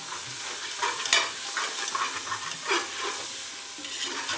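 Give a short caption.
Beans, green chillies and tomato sizzling in hot oil in an aluminium pressure cooker as a spoon stirs and scrapes through them, with scattered scraping strokes over a steady sizzle.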